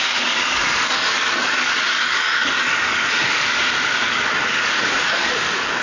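Steam locomotive K163, a Victorian Railways K-class 2-8-0, hissing steam steadily as it hauls its carriages away, the wooden carriages rolling past on the rails.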